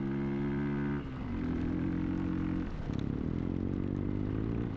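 Motorcycle engine running under throttle, holding a steady pitch, dropping off twice, then climbing steadily in pitch before easing off near the end.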